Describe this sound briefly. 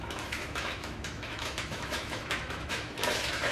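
Dry blueberry muffin mix poured and shaken from a pouch into a plastic mixing bowl.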